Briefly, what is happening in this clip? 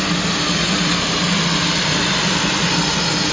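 Ivatt Class 2 2-6-0 steam locomotive drifting slowly into a station with its train, growing steadily louder as it approaches, with a steady low hum.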